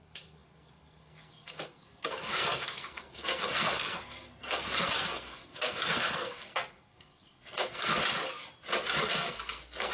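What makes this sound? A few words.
mini bike engine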